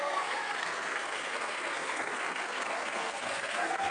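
Theatre audience applauding steadily: dense clapping from a full house.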